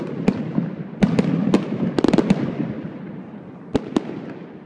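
Fireworks display: a string of sharp bangs from aerial shells bursting, with a rapid cluster a little past two seconds in, over a steady background noise.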